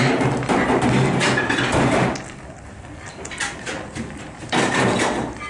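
Irregular bursts of noise and clatter in an iron foundry as molten iron runs from the furnace tap into a hand ladle. The sound is loudest in the first two seconds and again near the end, with a quieter stretch in between.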